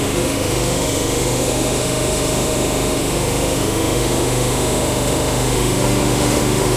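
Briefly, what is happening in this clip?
Woodland Mills HM126 portable band sawmill running steadily under load, its gas engine and band blade ripping a board off a squared log cant in one long pass.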